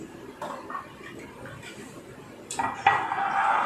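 Steel tea strainer and drinking glass clinking and scraping as milk is strained into the glass, with a small click early and a louder clattering stretch in the last second or so.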